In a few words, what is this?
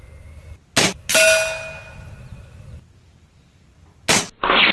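air rifle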